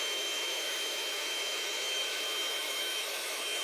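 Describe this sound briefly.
Small electric air pump sucking the air out of a 6-foot vinyl beach ball, running steadily with a high whine.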